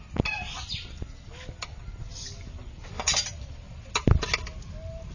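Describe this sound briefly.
A metal ladle clinking against the rim of a metal cooking pot while serving fish curry, a few sharp knocks.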